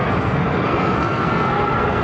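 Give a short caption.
Steel roller coaster train rolling along the track.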